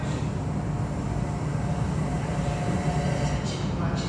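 Steady low rumbling room noise with no distinct strikes, and faint muffled voices.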